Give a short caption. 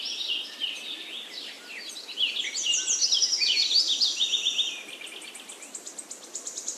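Several songbirds singing, with quick chirps and trills overlapping in a busy, high-pitched chorus that thins out briefly now and then.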